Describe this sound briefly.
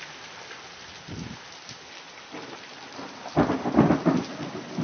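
Heavy rain falling steadily on grass and pavement during a thunderstorm.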